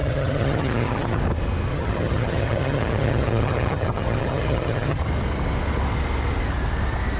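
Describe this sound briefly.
Honda Africa Twin twin-cylinder motorcycle engine running while riding a gravel track, heard under heavy wind rumble on the bike-mounted camera's microphone.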